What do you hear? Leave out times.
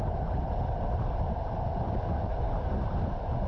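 Passenger train running steadily along the line, heard from inside a carriage at the window: an even rumble and rush of wheels on rails, with no distinct rail-joint clicks.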